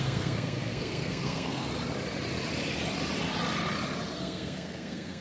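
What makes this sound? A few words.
vehicle engine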